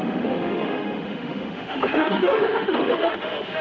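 Studio audience laughter from a sitcom laugh track, coming in two swells: the first eases off a little under two seconds in, and a second rises just after.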